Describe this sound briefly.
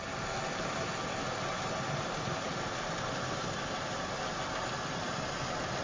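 Underwater recording of Chinese white dolphins (Indo-Pacific humpback dolphins) whistling, in rising and falling glides with clicks.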